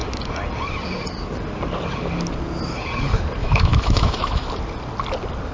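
A small hooked peacock bass splashing and thrashing at the water's surface close to shore, loudest about three and a half seconds in, over a steady low wind rumble on the microphone.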